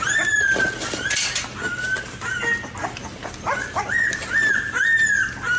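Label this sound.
puppy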